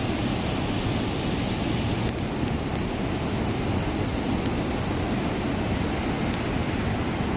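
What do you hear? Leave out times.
Fast mountain river rushing over boulders and through rapids: a steady, even rush of water.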